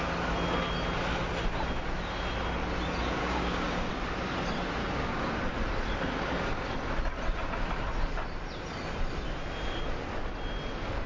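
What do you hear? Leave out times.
Jet engines of a taxiing Boeing 787 airliner running with a steady rumble and hiss.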